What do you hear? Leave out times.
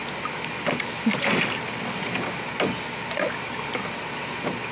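A small plastic cup dipping and splashing in a shallow tub of water, with scattered knocks of the cup against the plastic.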